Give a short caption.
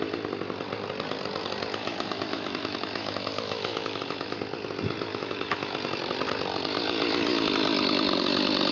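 Echo CS310 two-stroke chainsaw running without cutting.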